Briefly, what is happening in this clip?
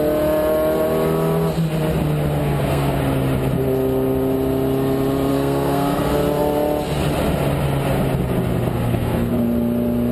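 Peugeot 205 GTi's turbocharged engine, running 7 psi boost, heard from inside the cabin while driven hard on track. Its note climbs under acceleration and drops back sharply several times, as at gear changes and braking.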